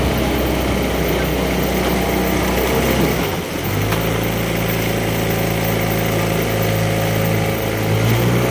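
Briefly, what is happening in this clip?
Outboard motor of a coaching launch running steadily at low speed.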